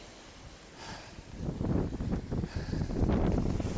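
Strong cyclone wind gusting across the phone's microphone: a brief lull, then from about a second and a half in a low, irregular buffeting that stays loud until the end.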